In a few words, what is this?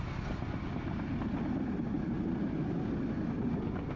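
miniature train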